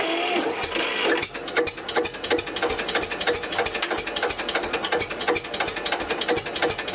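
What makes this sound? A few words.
tractor engine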